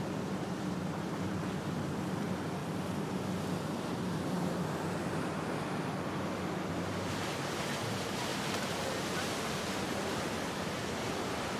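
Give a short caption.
Boats motoring past, engines running under a steady rush of water and wind on the microphone. First comes a Yamaha 275SD jet boat.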